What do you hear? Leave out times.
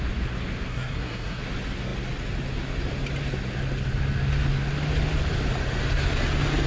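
Ford Super Duty pickup on rubber track conversion units driving over grass and mud, its engine running under load with a steady low hum over heavy rushing wind-like noise.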